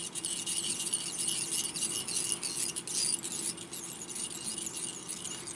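Veevus 16/0 tying thread being wound round a fly hook in a vise from a bobbin, squeaking and rasping faintly as it pays out and slides over the shank, building thread up behind the bead. A steady faint hum runs underneath.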